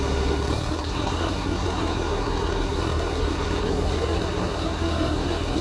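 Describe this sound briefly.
Rapidity GY6 150cc single-cylinder four-stroke quad engine running steadily under way. Its pitch steps up and down several times as the throttle is opened and eased off.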